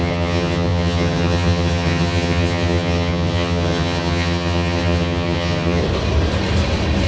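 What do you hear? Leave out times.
Tank cars of a freight ethanol train rolling past close by: a steady rumble of steel wheels on the rails with a clickety-clack over the rail joints.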